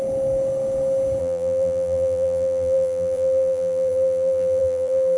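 A single steady, pure mid-pitched tone, held without a break and swelling slightly in loudness.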